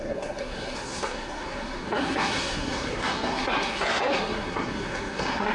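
Lift doors sliding, heard as a run of rattling, scraping bursts from about one and a half seconds in, with a faint steady tone before them.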